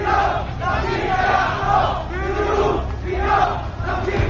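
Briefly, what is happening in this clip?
Large crowd of marchers shouting and chanting slogans, many voices in repeated phrases, over a steady low rumble.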